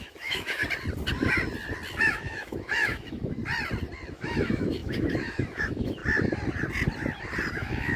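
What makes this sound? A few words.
gull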